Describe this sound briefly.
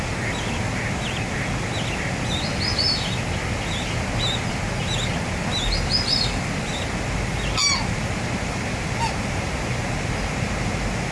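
Black swan cygnets peeping.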